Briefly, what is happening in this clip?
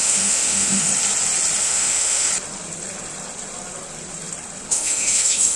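Onion-and-spice masala with pieces of dry fish sizzling in a metal kadai.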